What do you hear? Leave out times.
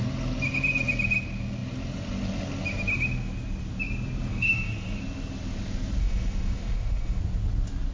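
A traffic enforcer's whistle, blown in four short, steady high blasts, sounds over running car engines and passing street traffic.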